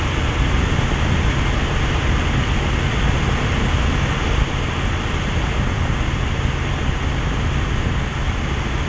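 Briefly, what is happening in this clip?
Helicopter in steady flight: a constant low engine and rotor drone with a rushing noise over it.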